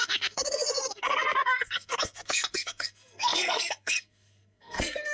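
A high-pitched voice laughing and exclaiming in short bursts, ending in a falling cry near the end.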